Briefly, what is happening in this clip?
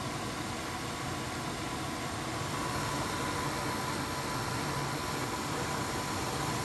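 Gas furnace running: burners firing with the draft inducer and blower fans going, a steady rushing drone with a faint steady whine through it.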